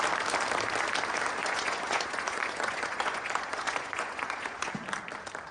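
Audience applauding: dense clapping that thins out and fades away near the end.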